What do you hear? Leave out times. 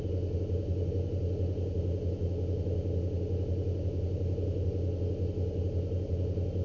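An engine idling steadily: a low, even drone that does not change.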